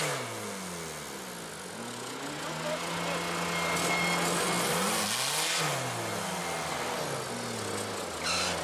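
Off-road buggy engine revving hard and repeatedly, rising and falling and holding high revs in between, as the buggy churns its wheels bogged in deep mud. Two short loud rushes of noise come at the start and near the end.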